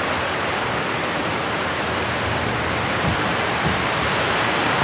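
Heavy storm rain falling steadily, a dense even hiss.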